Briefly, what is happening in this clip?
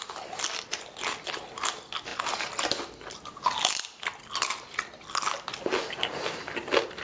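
Tortilla chips dipped in salsa being bitten and chewed: a dense, uneven run of crisp crunches and wet chewing sounds.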